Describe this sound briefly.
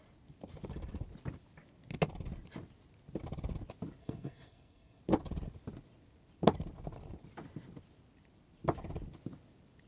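Small clicks and light knocks of a smartphone being reassembled by hand: plastic internal covers clipped in and small screws driven with a precision screwdriver.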